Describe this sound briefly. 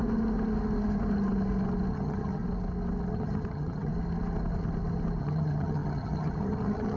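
Junior sprint car's engine heard from the cockpit, running steadily at low revs that drift slowly downward as the car slows, with a few brief throttle blips.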